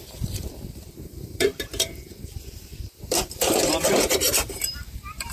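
A person speaking in short phrases, with a few sharp clicks between them.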